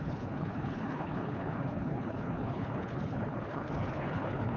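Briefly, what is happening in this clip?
Airbus A330 jet engines on final approach for landing: a steady rushing jet noise with a faint whine, growing slowly louder as the aircraft nears.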